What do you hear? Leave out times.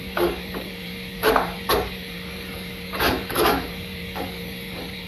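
Screwdriver clinking and scraping against the motorcycle's steel side stand, spring and cable as it levers the kickstand return spring into place. About a dozen short, irregular metal knocks over a steady low hum.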